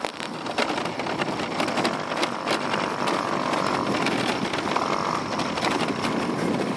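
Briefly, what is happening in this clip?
Tyres rolling over a loose gravel track, a steady crunching rush peppered with small clicks of stones, with wind buffeting the microphone.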